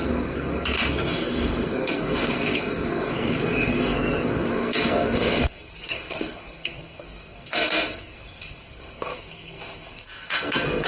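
Metal spoon scraping and clinking against a metal cooking pot while rice is turned and mixed, with scattered knocks of the spoon on the pot. The sound drops abruptly about five seconds in, leaving a few sharp knocks.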